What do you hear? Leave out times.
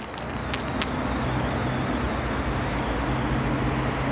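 Black Cat Illuminati fountain firework spraying and crackling: a dense, rapid crackle over a hiss.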